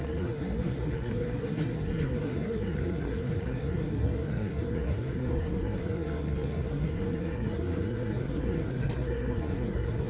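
Steady cabin noise of a Boeing 787-9 taxiing, heard from a seat over the wing: a low rumble from the engines at idle with a steady hum, and a couple of faint clicks.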